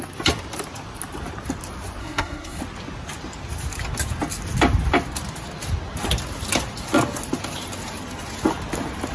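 Irregular clicks, knocks and light scrapes of a 2004 Dodge Ram 1500's A/C condenser and its plastic brackets being worked loose and lifted out by hand. The sharpest knock comes a little past the middle.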